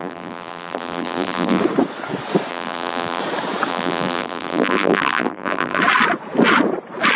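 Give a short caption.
Wind buffeting the microphone in irregular gusts.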